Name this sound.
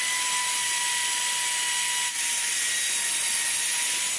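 router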